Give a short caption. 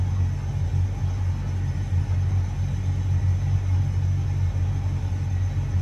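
Hotpoint Reversomatic 9327 vented tumble dryer running on its low-heat drying cycle: a steady low rumble from the motor and turning drum, with faint scattered ticks.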